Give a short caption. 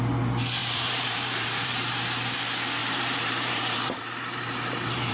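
Blended tomato sauce hitting a pan of hot toasted rice.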